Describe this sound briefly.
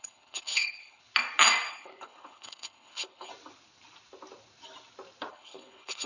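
Wooden spatula stirring and scraping a thick mushroom-and-pea curry around a stainless steel kadai over a faint sizzle.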